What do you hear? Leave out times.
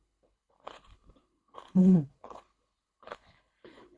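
Close-up chewing and crunching of food in the mouth, a run of short crackly sounds.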